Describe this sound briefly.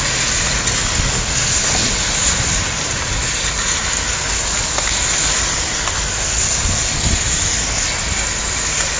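Heavy rain pouring steadily in a storm, with wind gusting on the microphone as a low rumble.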